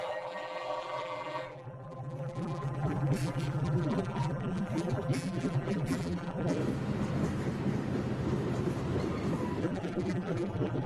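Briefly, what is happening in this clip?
Freight train rolling past close by, the wheels clattering steadily over the rails.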